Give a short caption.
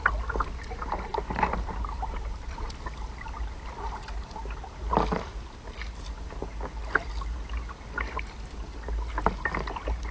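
Kayak paddling: the paddle blades dip and splash at uneven intervals, with drips and water lapping at the hull, over a low steady rumble.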